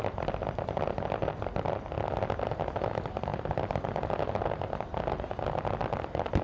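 Fireworks crackling: a dense, continuous fizz of many small pops from crackling stars, with a few louder bangs near the end.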